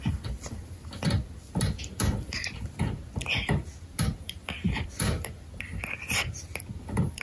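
Boston Terrier–pug puppy gnawing on a wire crate bar: faint, irregular clicks and scratches of teeth on metal.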